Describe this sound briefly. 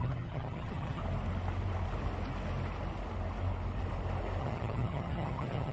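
Boat motor running steadily as the boat cruises slowly through shallow water, a low hum under a wash of wind and water noise.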